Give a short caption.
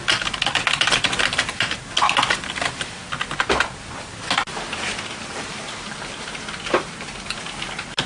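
Typing on a Lenovo computer keyboard.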